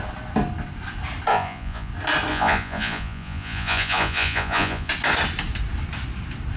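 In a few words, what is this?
metal knocking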